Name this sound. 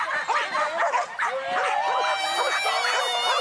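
dog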